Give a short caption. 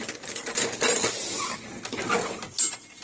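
Carving knife sawing through roast turkey skin and breast meat in three bouts of rapid rasping strokes.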